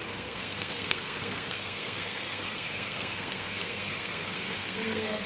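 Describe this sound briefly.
Sliced bell peppers, carrots and onion sizzling steadily in oil in a frying pan while soy sauce is spooned in, with a few light clicks.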